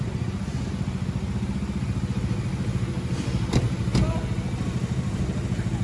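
A motor vehicle's engine running steadily with a fast, even low pulse, and two sharp clicks a little past three and a half seconds in.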